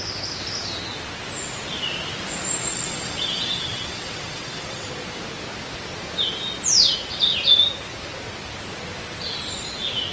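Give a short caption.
Songbirds calling in short, scattered chirps and quick falling whistles over a steady faint hiss of outdoor ambience.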